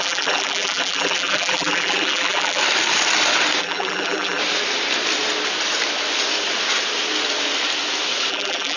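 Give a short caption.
N-scale model trains running on the layout's track.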